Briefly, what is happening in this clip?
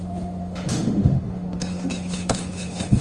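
A metal spoon stirring sugar, water and honey in a stainless steel saucepan, scraping and clinking against the pan's bottom and sides as the sugar is melted for a glaze. Irregular scrapes and clinks.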